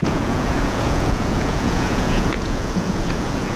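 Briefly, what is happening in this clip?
Wind buffeting the camera microphone.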